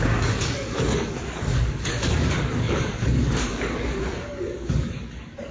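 Belts lashing: an irregular string of sharp cracks and slaps as they strike the floor and bodies, mixed with thuds of people stumbling and falling.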